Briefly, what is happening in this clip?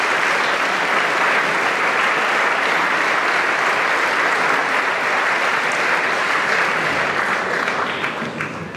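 Audience applauding in a hall, steady for most of the time.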